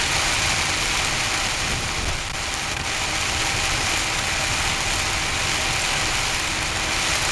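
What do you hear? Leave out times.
Torrential rain and tyre noise on a flooded road, heard from inside a moving vehicle as a steady noise with the engine running underneath.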